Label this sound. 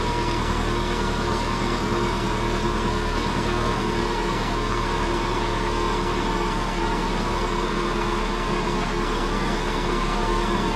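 car engine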